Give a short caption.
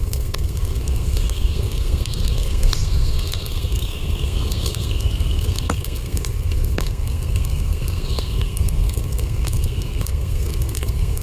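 Wood fire of logs and pine cones burning.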